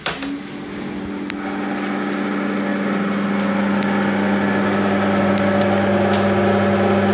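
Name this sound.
extractor fan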